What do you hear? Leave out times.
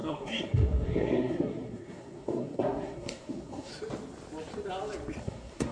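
Cricket ball impacts echoing around an indoor nets hall.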